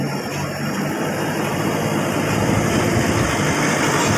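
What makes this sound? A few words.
dump truck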